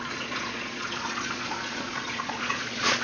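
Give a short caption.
Aquarium filter outflow pouring into the tank water with a steady trickling and splashing, over a steady low hum.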